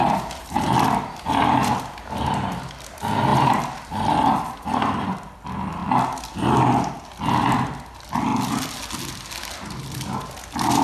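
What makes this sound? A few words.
dog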